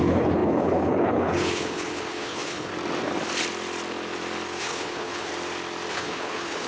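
Motorboat engine running at speed, easing off about one and a half seconds in and then running steadily at lower throttle, with wind and choppy water hissing over it.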